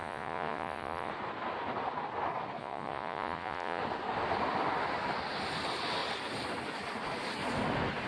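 Steady rushing noise of wind and distant rail traffic, with wind buffeting the microphone about seven and a half seconds in.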